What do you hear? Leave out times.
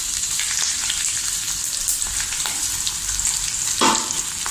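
Slit green chillies and curry leaves sizzling in hot oil in a kadai for a tempering.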